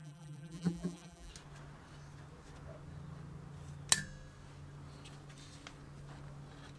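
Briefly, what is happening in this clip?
Metal clinks and scrapes of a coiled steel recoil starter spring and locking pliers knocking against the rusty sheet-metal pull-starter housing of a Robin EC10 engine as the spring is worked loose. The clinks come in two clusters.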